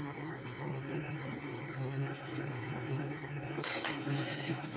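A metal spoon clinks once against a steel pan about four seconds in, while almonds are mixed into motichoor boondi. A steady, high-pitched pulsing chirr and a low hum run underneath.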